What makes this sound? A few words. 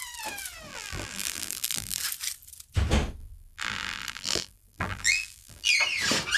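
cat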